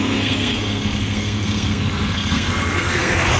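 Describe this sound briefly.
Highway traffic passing close by: a heavy dump truck and cars going past, their engine hum and tyre noise swelling and fading.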